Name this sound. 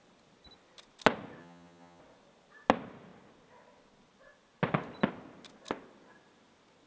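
fireworks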